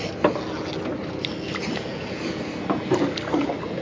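A boat's outboard motor idling with a steady low hum under wind and water noise, with a few faint clicks and distant voices.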